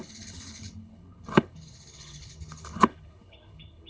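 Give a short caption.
A small kitchen knife knocking on a tiny wooden cutting board while slicing vegetables.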